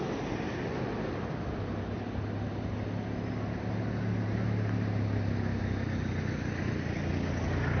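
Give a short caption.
City street traffic: a steady wash of road noise.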